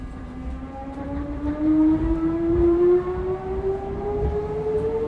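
Odakyu 1000 series electric train pulling away, its VVVF inverter traction motors giving a whine of several tones that climb steadily in pitch as it accelerates, over a low running rumble.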